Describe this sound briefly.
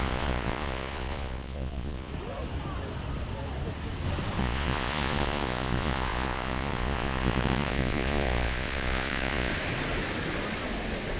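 Beach ambience: gentle surf washing on the shore and a steady wind buffeting the microphone, with the chatter of a crowded beach beneath.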